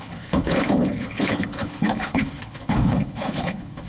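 Irregular scraping and knocking of a metal seat-belt bracket and its hardware being handled and fitted against the truck cab's sheet metal, starting about half a second in.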